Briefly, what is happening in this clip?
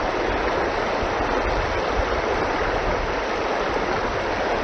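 Shallow, rocky upland beck running over stones and small rapids: a steady rush of flowing water.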